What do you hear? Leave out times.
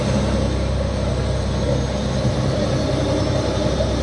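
Fishing boat's inboard engine running steadily at a constant speed: an even, unbroken low drone.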